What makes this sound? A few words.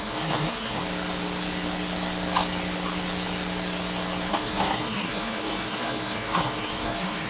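electrical hum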